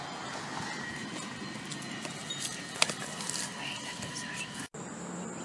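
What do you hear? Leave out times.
Handmade mud bricks dropped from about three feet onto a concrete path in a strength drop test, hitting with sharp knocks.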